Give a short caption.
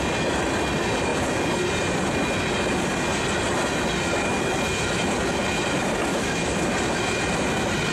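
Freight cars rolling steadily past on steel wheels over the rails, with a continuous loud rumble and clatter and a faint, steady high-pitched wheel squeal.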